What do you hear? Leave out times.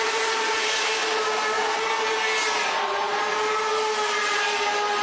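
Motorcycle engine held at high, steady revs as the rear tyre spins on the pavement in a smoking burnout, over a harsh hiss.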